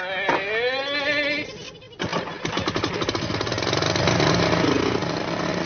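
A held, wavering vocal note dies away. About two seconds in, a small engine starts suddenly and runs with a fast, even rattle of firing strokes.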